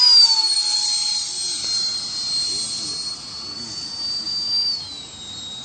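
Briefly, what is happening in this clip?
70 mm electric ducted fan of a radio-controlled MiG-15 jet model whining in flight. Its high pitch steps down and back up with throttle changes.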